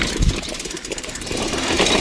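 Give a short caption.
Mountain bike riding down a dirt downhill trail: a rushing noise of tyres and air, with frequent clatters and rattles of the bike over rough ground.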